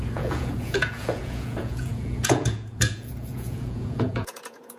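Hard hand tools clinking and knocking, several sharp clicks over a steady low rumble; everything cuts off abruptly about four and a half seconds in, leaving only a faint steady hum.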